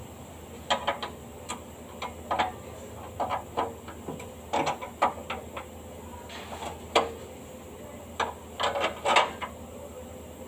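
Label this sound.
hand tools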